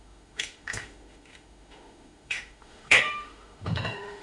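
A few sharp taps and clinks on a glass mixing bowl as a whole egg is cracked and dropped in. The loudest knock comes about three seconds in and leaves a brief ringing from the glass.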